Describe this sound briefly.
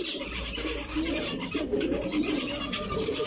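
A flock of zebra finches calling continually with short, high, nasal beeping calls as they feed, with lower cooing calls underneath.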